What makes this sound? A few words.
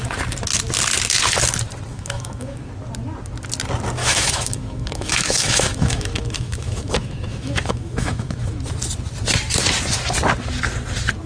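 plastic folder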